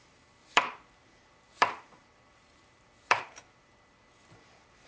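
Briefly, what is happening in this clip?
Large Henckels chef's knife knocking against a plastic cutting board as it trims fat off a raw beef roast: about eight sharp, irregular knocks with fainter ticks between.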